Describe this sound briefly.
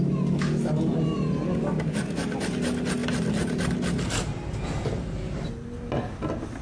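Carrot being grated on a stainless steel box grater.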